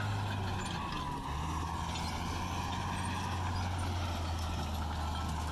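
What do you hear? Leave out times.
Heavy diesel earthmoving machinery working.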